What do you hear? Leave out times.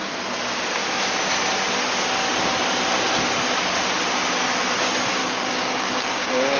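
Snack-bag vertical form-fill-seal packaging machine running.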